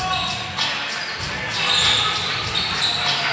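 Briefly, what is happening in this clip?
Basketball dribbled on a hardwood gym floor during live play, with many quick impacts, under indistinct voices of players and spectators in the gym.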